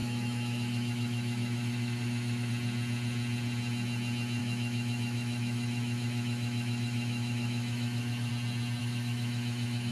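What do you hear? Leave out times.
Steady electrical mains hum with an unchanging pitch.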